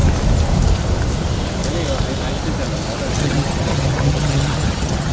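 Running footsteps on wet pavement as people keep pace beside a bicycle, irregular knocks over a steady low rumble of wind and handling on the microphone, with faint voices in the background.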